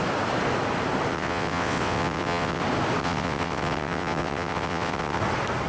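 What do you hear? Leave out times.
Steady rush of small waves washing onto a sandy shore, mixed with wind on the microphone.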